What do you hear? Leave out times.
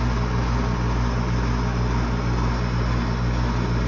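Outdoor air-conditioning condenser unit running steadily, a low compressor hum under the rush of the condenser fan, while the system is being charged with R-22 refrigerant.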